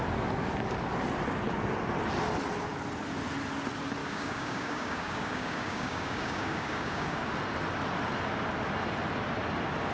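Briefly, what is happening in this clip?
Steady roar of road traffic, with a faint low hum from a New Jersey Transit train slowly drawing closer.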